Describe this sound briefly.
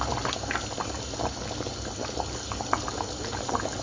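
A thick, saucy beef pochero stew simmering in a pot, with many small bubbles popping and plopping steadily.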